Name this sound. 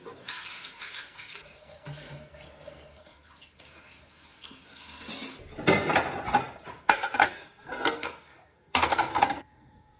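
dishes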